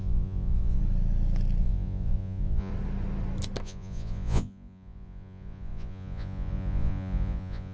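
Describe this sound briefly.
Car tyre rolling over a bag of dry pasta shells.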